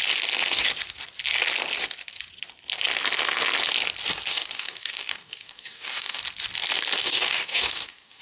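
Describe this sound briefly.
Clear slime packed with large iridescent flakes being kneaded and squeezed by hand, giving a dense crinkling crackle.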